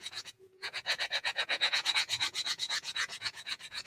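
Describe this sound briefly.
Sandpaper rubbed by hand in quick back-and-forth strokes on the rusty metal of a blender motor's rotor assembly, sanding off rust and crust.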